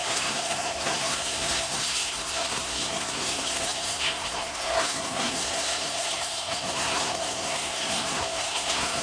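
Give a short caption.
Corded stick vacuum running steadily with a constant whine while sucking up confetti from carpet. A dense crunchy crackle comes from the pieces rattling up through the head into the clear dust cup.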